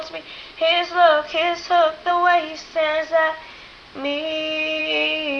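A woman singing unaccompanied, a run of quick sung phrases, then one long held note for the last second and a half.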